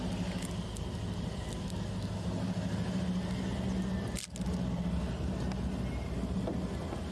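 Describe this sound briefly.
A motor vehicle's engine running steadily, a continuous low hum.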